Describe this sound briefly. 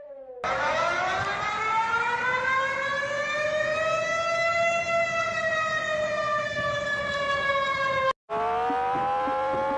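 Three emergency alert siren sounds in a row.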